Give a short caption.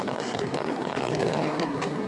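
Fireworks display: a dense, quick run of bangs and crackles from aerial shells bursting and low-level mines firing.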